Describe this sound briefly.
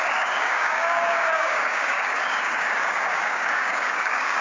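Large audience applauding steadily in a big hall.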